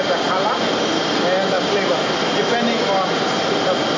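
Ice cream factory processing machinery running with a steady noise and a thin high whine, under a man talking.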